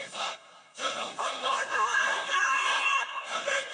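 A rally crowd chanting and shouting, with one long, high held shout through the middle and another rising shout near the end.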